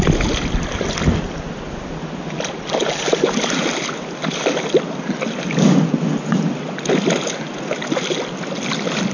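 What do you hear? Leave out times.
Hooked steelhead splashing and swirling at the surface of a river as it is played on a spinning rod, with water sloshing around the angler.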